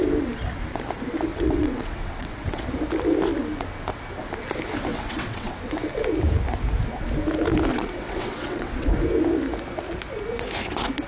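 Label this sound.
pigeon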